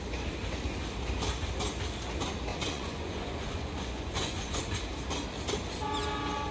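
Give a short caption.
Indian Railways passenger train coaches rolling past on a far track: a steady rumble with wheel clatter over the rail joints.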